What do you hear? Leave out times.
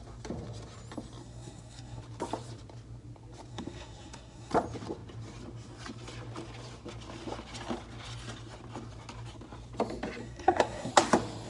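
Large folded glossy paper mailer being unfolded and handled.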